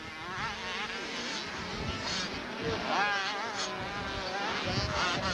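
Small 80cc two-stroke motocross bikes buzzing on the track, their high-pitched engine notes rising and falling quickly as the riders work the throttles, more than one engine heard at once.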